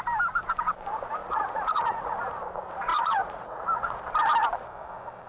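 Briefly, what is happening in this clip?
A flock of geese and ducks calling, many short honks and quacks overlapping into a dense chatter.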